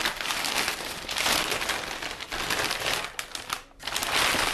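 Brown kraft paper wrapping rustling and crinkling as it is pulled off a book, in uneven bursts, loudest about one and a half seconds in and again just after four seconds.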